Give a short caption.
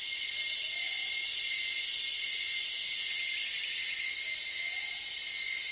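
Rainforest ambience.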